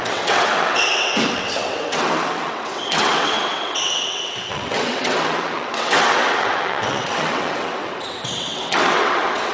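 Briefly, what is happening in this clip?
Squash rally.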